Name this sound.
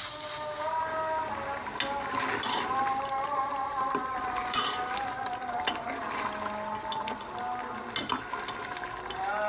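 pressure cooker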